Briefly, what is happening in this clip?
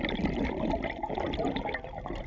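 Scuba regulator breathing heard through an underwater camera housing: a short hiss of inhaling.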